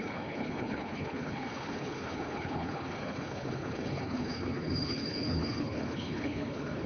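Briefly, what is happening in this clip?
Ride inside a Bernese Oberland Bahn electric train: steady rumble of wheels on the rails, with the motor whine sliding down in pitch as the train slows for its stop.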